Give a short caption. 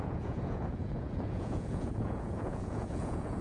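Freight train passing: diesel locomotives go by with a deep engine rumble and a steady whine.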